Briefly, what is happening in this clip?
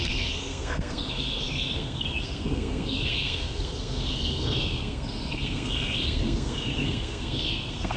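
Many small songbirds singing and chirping at once in a chorus, over a steady low rumble.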